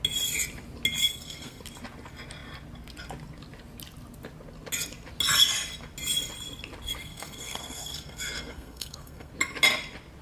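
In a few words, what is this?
fork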